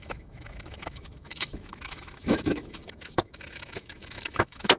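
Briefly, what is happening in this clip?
Metal parts of a Minsk motorcycle gearbox being handled by hand: a string of sharp metallic clicks and knocks.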